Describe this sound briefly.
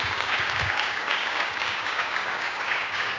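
Audience applauding.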